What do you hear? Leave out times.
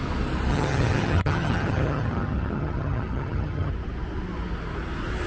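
City street traffic: cars passing with a constant deep road rumble.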